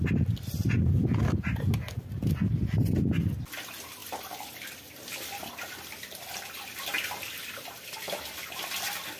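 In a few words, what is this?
water tap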